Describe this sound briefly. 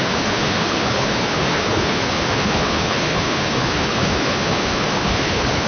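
Small waterfall cascading over stepped rocks into shallow pools: a steady, hissing rush of falling and splashing water.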